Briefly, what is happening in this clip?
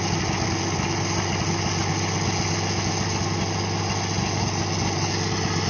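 Engine powering an old circular sawmill running steadily at idle, with no cut under way.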